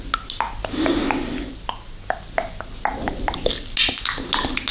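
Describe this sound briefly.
Close-miked ASMR mouth sounds: wet tongue clicks, lip smacks and pops in quick irregular runs.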